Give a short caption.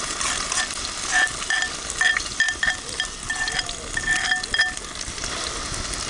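Beaten egg and sliced sausage frying in a little hot oil in a pan, sizzling steadily, as the rim of a clay bowl scrapes against the pan.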